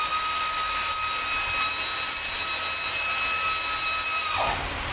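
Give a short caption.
Air-powered tool, likely a pneumatic ratchet, running in two long runs, a steady whine over loud hissing air.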